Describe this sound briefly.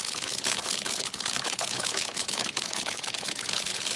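Heavy hail pelting a car's roof and windscreen, heard from inside the car: a dense, steady clatter of countless hard ticks.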